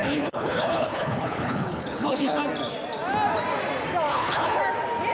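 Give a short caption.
Basketball being dribbled and bounced on a hardwood gym floor during play, under a steady din of players' and spectators' voices, echoing in the gym.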